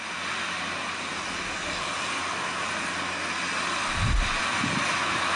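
Belarus MTZ 1221.2 tractor's diesel engine running steadily under ploughing load, heard from a distance as a steady hum. A brief low thump about four seconds in.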